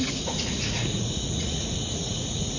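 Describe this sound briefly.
Crickets chirring steadily in the background.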